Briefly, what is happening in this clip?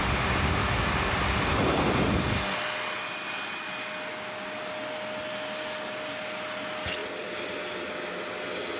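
Upright vacuum cleaner running with a steady motor whine.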